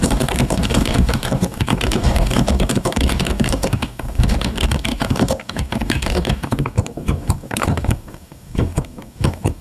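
Typing on a Perixx Periboard 512B's membrane (rubber-dome) keys, on the tactile side and not very loud: a rapid stream of key clatter, thinning to slower, separate keystrokes for the last three seconds or so.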